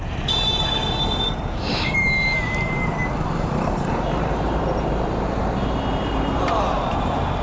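Busy road-junction traffic: a steady low rumble of motorbike, scooter and car engines close around the scooter. Two short high-pitched horn blasts sound about half a second and two seconds in.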